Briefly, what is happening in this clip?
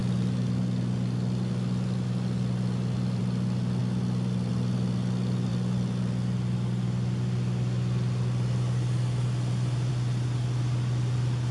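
Small bush plane's engine and propeller droning steadily in flight, heard from inside the cabin.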